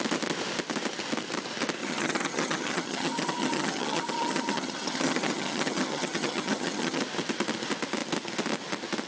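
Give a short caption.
Fireworks display: a dense, continuous barrage of rapid bangs and crackling from shells and comets fired in quick succession.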